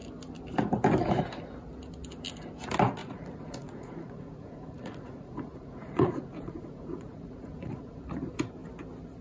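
Scattered clicks and light knocks of test leads, alligator clips and a small signal generator being handled on a desk, the sharpest knock about six seconds in. A faint steady hum runs underneath.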